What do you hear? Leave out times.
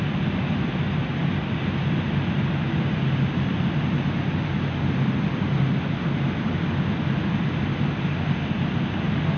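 Passenger ferry under way: its engines running with a steady drone, mixed with the rush of water churned up in the wake.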